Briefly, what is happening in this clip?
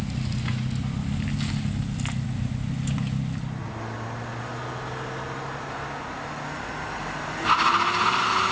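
A car engine revving hard.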